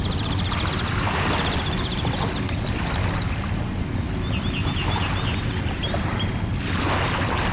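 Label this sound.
waves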